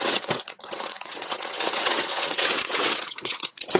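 Clear plastic bag crinkling continuously as hands handle and open it.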